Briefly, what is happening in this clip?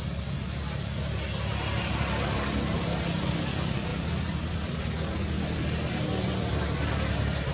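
Cicadas droning in a loud, steady high-pitched chorus, with a low rumble underneath.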